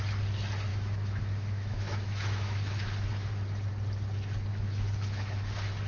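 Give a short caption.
Steady low electrical hum with hiss from a computer microphone recording setup, with a few faint clicks over it.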